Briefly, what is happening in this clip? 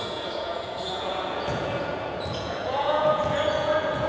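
Basketball game sounds in a large, echoing gym: a ball bouncing on the hardwood floor amid indistinct voices of players and spectators calling out.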